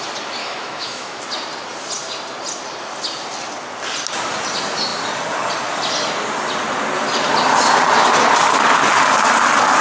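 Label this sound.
vehicle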